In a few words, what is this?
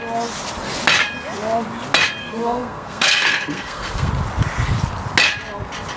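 sledgehammer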